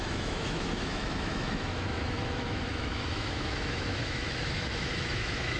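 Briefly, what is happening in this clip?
BMW G650 Xcountry's single-cylinder engine running steadily under way, its note drifting up and down a little, over a constant rush of riding noise.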